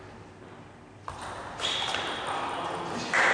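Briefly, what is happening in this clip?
A table tennis ball clicks off bats and the table during a rally.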